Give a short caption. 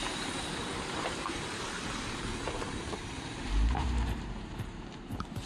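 Jeep Wrangler driving slowly past on a dirt trail: engine and tyres on gravel, growing louder as it approaches.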